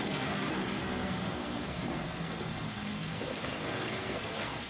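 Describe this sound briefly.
Bean sprouts stir-frying in a hot steel wok on a gas stove: a steady sizzling hiss.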